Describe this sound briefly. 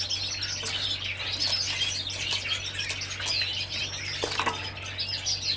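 Gloster canaries chirping and twittering without a break, now and then with a short flutter of wings, over a steady low hum.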